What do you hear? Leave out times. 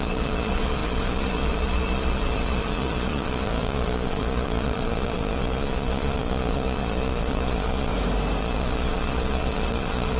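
Fishing boat's diesel engine running steadily: a loud, constant drone with a deep low end and a few steady hum tones, unchanged throughout.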